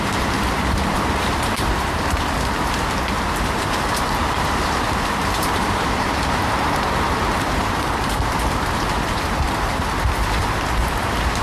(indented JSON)
{
  "title": "Warwick St, Newcastle upon Tyne, UK - City Stadium, Heaton/Shieldfield",
  "date": "2019-10-13 15:00:00",
  "description": "Walking Festival of Sound\n13 October 2019\nRaindrops in trees on City Stadium",
  "latitude": "54.98",
  "longitude": "-1.60",
  "altitude": "37",
  "timezone": "Europe/London"
}